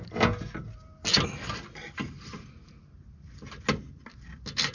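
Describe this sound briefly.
Handling noise from a King 2.5 piggyback-reservoir shock being worked into place by hand.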